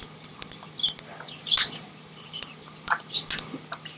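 Computer mouse clicking: an irregular run of sharp, fairly faint clicks, the loudest about two seconds and three and a half seconds in.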